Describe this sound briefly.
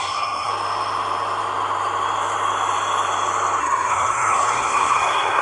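PIKO model SM42 diesel shunter's sound decoder playing the running diesel engine through the model's small speaker.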